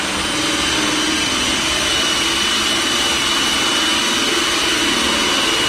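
Cordless drill running steadily at full speed with a high whine, driving a small hole saw through a fiberglass car bumper.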